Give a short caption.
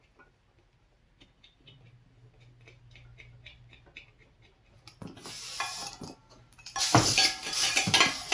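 Compressed air hissing in bursts through a trigger-type tire inflator into a dirt bike tire, with sharp clicks and metallic clinks between the bursts.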